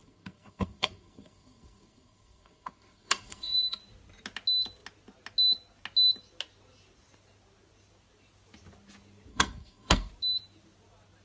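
Samsung dishwasher control panel beeping as its buttons are pressed: five short beeps on one high tone, the first a little longer, among scattered clicks and knocks. Two heavy knocks come about nine and a half seconds in.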